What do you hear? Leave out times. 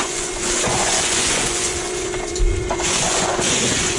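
Plastic trash bags and bubble wrap rustling and crinkling as gloved hands dig through them.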